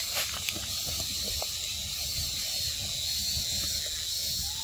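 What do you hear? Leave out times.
A steady high-pitched drone of forest insects, with scattered sharp clicks and smacks close by as macaques handle and eat ripe mango.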